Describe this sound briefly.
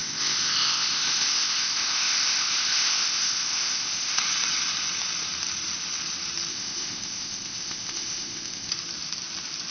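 Seasoned, already-steamed chicken pieces sizzling on a hot grill, a steady hiss.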